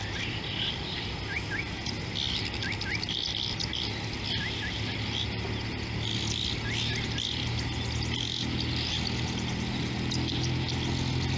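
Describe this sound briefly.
Wild birds chirping in quick short calls over a steady buzz of insects, in African bush.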